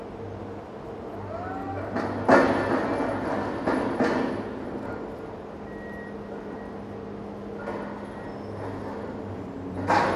The Loudest Buildingsite in Berlin followed by blessed quiet
Berlin is a city of many buildingsites at the moment. This is loudest Ive yet heard. When the machine finally stops there is a sense of great relief and hearing expands into the quiet.